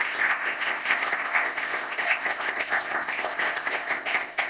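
Audience applauding: a roomful of people clapping densely, thinning out and dying away near the end.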